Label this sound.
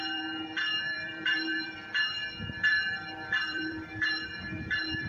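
train bell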